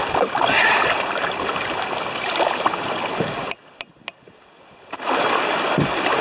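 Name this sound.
river rapids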